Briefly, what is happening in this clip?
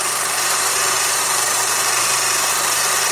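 Film projector and old optical soundtrack running: a steady hiss with a constant low hum and no narration.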